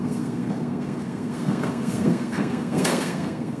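A steady machine hum with a low, even tone, and a brief rushing, scraping noise about three seconds in.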